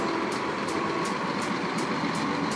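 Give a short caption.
Scania R-series truck's diesel engine running as the tractor unit and its trailer pull away slowly at close range.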